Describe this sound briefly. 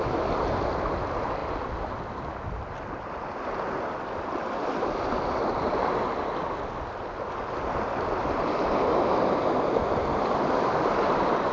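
Small waves breaking and washing over a rocky shore.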